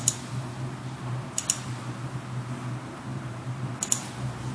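Computer mouse clicking three times, each click a quick pair of sharp ticks, over a steady low hum.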